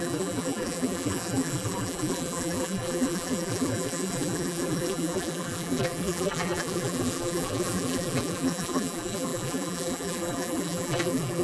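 Steady, loud rush of a high gas flame flaring around a steel pan while the sauce-coated chilli mushrooms are tossed and stirred over it. A few faint taps of the wooden spatula on the pan sound in the middle.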